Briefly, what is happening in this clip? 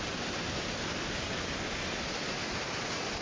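Steady, loud rushing of ocean surf and wind, with no breaks.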